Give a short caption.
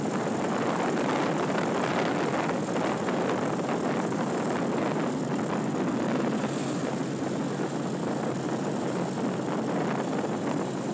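Steady rush of wind, engine and tyre noise from a vehicle moving along a paved road.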